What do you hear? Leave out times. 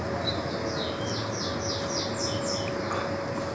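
A high-pitched animal call.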